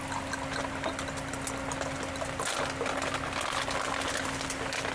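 Scattered light clicks, knocks and clinks of glasses and tableware being handled, the loudest about two and a half seconds in, over a steady low hum.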